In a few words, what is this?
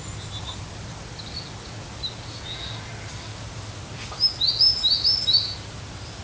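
songbird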